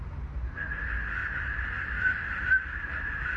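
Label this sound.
whistle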